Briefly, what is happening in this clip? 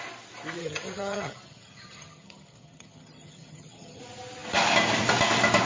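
Kottu roti being chopped on a flat iron griddle.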